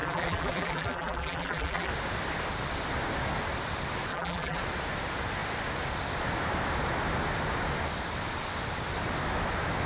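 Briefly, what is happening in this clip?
Steady rush of airflow around an electric Sonex Xenos in cruise flight, heard from a tail-mounted camera, with a faint steady high tone above the rush.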